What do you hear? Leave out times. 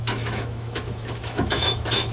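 Scattered clinks and clatter of metal hand tools and hardware being handled while wiring is taken apart, over a steady low hum.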